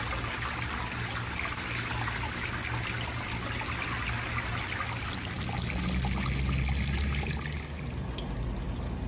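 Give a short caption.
Water trickling and splashing over natural stones into a garden fish pond, the sound of a small rock waterfall.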